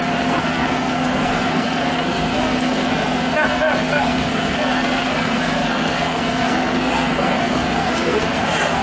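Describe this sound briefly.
A steady engine hum, like a vehicle idling, under indistinct talk of people nearby.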